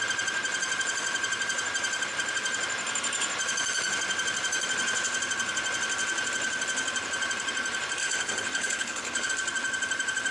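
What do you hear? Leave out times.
Milling machine running, its spindle turning a metal part against a stationary boring bar as it cuts. It makes a steady high whine with a fast rattle.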